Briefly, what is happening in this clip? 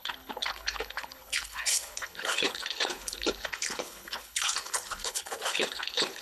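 Close-miked chewing and slurping of spicy tteokbokki: sticky rice cakes in thick sauce, with many irregular wet mouth clicks and smacks.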